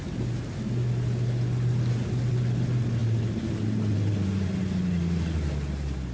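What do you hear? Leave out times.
Mercury Pro XS outboard motor running at speed, pushing the boat along with water rushing and splashing in its wake.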